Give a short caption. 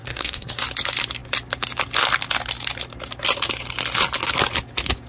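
Plastic trading-card pack wrapper being torn open and crinkled.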